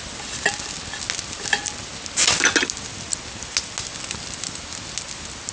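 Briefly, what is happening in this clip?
Hands handling a paper bag and stainless steel camp cookware: crinkling paper rustles and small clicks and taps, scattered unevenly over a steady faint hiss.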